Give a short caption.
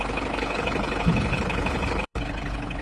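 Tata LPT 407 truck's diesel engine idling steadily.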